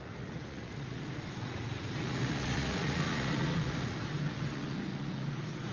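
Road traffic noise with a steady low engine hum, as one vehicle passes louder, swelling and fading about halfway through.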